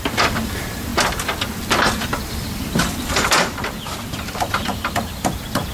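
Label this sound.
wooden rafter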